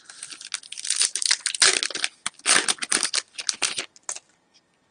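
A trading card pack's wrapper being torn open and crinkled: a run of crackling, tearing rustles that stops about four seconds in.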